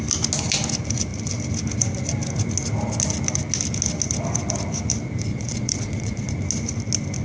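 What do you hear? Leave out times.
Scissors snipping a plastic drinking straw lengthwise into thin strips.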